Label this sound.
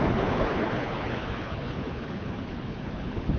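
ocean surf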